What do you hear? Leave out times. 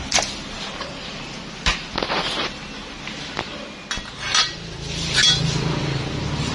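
Meat cleaver chopping through pork ribs on a round wooden chopping board.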